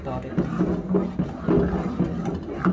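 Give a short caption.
Steel ladle stirring milk in an aluminium saucepan.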